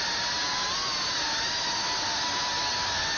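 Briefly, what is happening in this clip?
FPV racing quadcopter's electric motors and propellers whining loudly at full flight, the pitch wavering up and down with the throttle over a constant rush of propeller noise.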